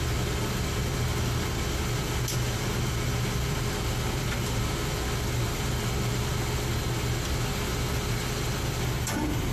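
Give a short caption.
Steady low machinery hum from equipment running in a steam boiler room, with a few sharp clicks.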